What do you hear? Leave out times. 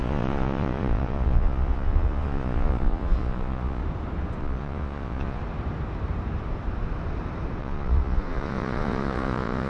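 Jet airliner engines running as an aircraft moves on or over the runway: a dense, steady rush of noise with wind buffeting the microphone.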